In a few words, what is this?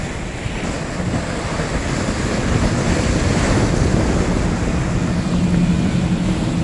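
waves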